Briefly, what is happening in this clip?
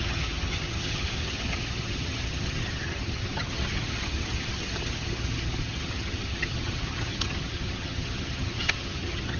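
Bacon sizzling as it fries in a pan: a steady hiss with scattered small pops, slowly dying down.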